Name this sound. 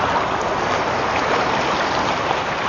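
ocean waves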